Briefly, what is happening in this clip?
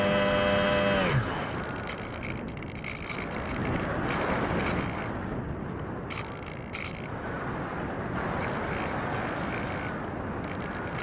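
An RC plane's motor and propeller whine steadily.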